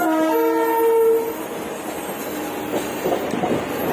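Train horn sounding a chord of several steady tones for about a second and a half, over the running noise of a train on the tracks.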